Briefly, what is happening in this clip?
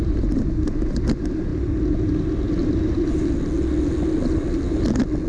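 Sport motorcycle riding at a steady speed: an even engine note over a heavy low rumble.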